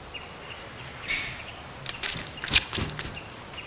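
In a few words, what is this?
bird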